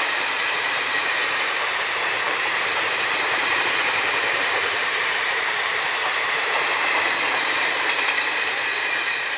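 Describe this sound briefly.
Indian Railways express passenger train, a WAP-4 electric locomotive and its rake of coaches, rolling past close by.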